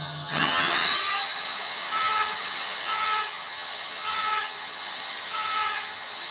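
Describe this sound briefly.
Handheld electric router with a flush-cutting bit starting up to a steady high whine.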